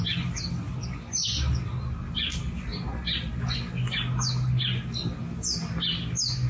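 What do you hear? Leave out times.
Small birds chirping: a quick, irregular run of short, high, falling chirps over a faint low steady hum.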